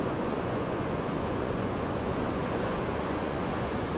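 Surf breaking on a sandy beach: a steady, unbroken wash of waves.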